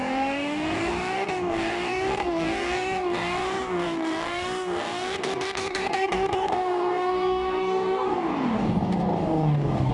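Infiniti Q50's 3.7-litre V6 revved hard during a burnout while the rear tyres spin on the pavement. The revs rise, waver up and down near the top with sharp crackles, hold high, then drop away about eight and a half seconds in, with one short blip near the end.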